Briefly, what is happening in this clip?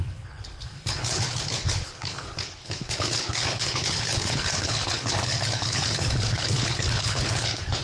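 Footsteps on dirt and the rattle of carried paintball gear while on the move, with wind rumbling on the body-worn camera's microphone.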